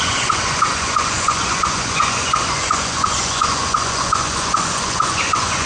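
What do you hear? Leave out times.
Steady animal chirping.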